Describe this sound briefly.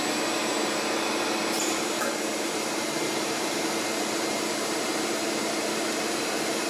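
Hurco BMC 30 HT vertical machining center running under power.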